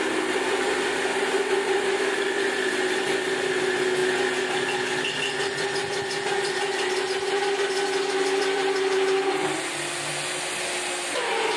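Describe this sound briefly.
Eurobore magnetic drill's electric motor running at a steady pitch. The pitch sags and recovers several times as the cutter is fed into the steel with the feed handle, the motor slowing under cutting load.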